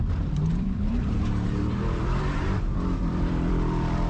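Pickup truck engine revving up under hard acceleration, its pitch climbing in the first second and a half and then held high and steady, with a rushing noise over it.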